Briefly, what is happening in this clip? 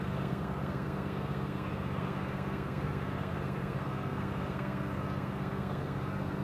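Steady, even hum of the pond aerator's motor, unchanging in pitch.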